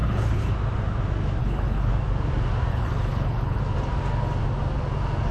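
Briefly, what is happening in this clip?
Street traffic: the steady rumble of motor vehicle engines passing and running, with no single event standing out.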